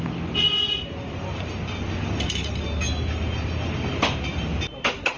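Street ambience with a vehicle engine running and a short vehicle horn toot about half a second in, which is the loudest sound. Several sharp knocks and clicks follow in the second half.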